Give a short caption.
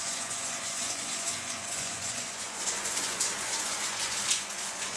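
Ribbons tied to an electric fan fluttering and crackling in its airflow over a steady hiss, with irregular louder crackles as a cat grabs and bats at them.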